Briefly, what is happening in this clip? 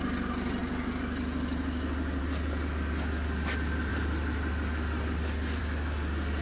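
Clark forklift truck's engine idling steadily, a low continuous hum.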